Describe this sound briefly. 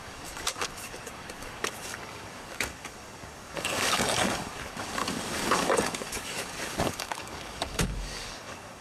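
Gear being handled at the open rear of a camper van: a series of clicks and knocks.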